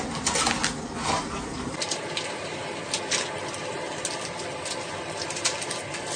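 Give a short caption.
Plastic and foil packaging being handled: irregular crinkles, crackles and small sharp clicks.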